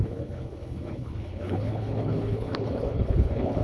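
A 582-cubic-inch, roughly 1000 hp jet boat engine running at speed, heard at a distance as a steady low drone.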